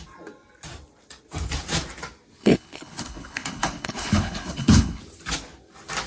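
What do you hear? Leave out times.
Unpacking a cardboard box: wooden hangers and a slatted wooden rack clacking and knocking, with cardboard and a woven basket rustling.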